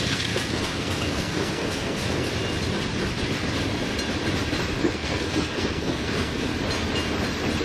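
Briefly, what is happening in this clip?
Freight train of coke hopper cars rolling past close by, wheels clacking steadily over the rails.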